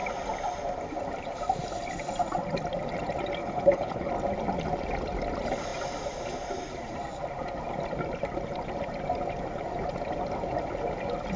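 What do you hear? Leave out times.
Scuba diver breathing through a regulator underwater.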